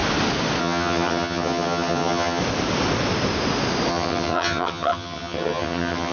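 Rushing wind on the microphone during a paraglider spiral dive, a steady noise throughout. About two thirds of the way in, a few short, sharply rising and falling cries from the riders cut through it.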